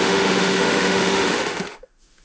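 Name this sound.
sewing machine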